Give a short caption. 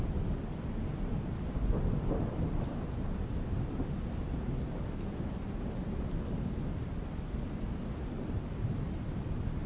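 Heavy rain falling steadily, with thunder.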